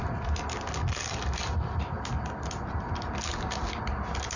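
Clear plastic bag of sweets being opened by hand: irregular small crackles and clicks of the plastic.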